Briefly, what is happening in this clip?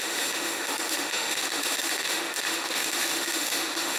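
Flux-cored wire welding arc from a MIG gun with CO2 shielding gas, burning continuously along a vertical fillet weld: a steady, dense crackle of many fast small pops, with a faint steady hum beneath.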